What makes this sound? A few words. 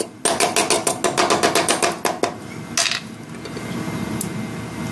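bandsaw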